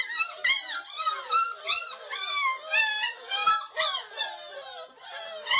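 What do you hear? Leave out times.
A litter of beagle puppies whining and yelping together: many high, arching cries overlapping without pause.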